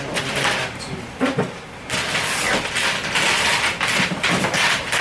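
A long cardboard shipping box being cut and torn open: a run of rasping, tearing scrapes as the cardboard gives, with a single sharp knock about one and a half seconds in.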